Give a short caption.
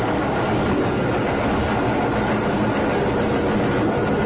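Loud running noise inside the motor car of an EN57 electric multiple unit, still accelerating at about 70 to 80 km/h. Steady tones from the traction motors and gearing sit over a dense rumble of wheels and running gear.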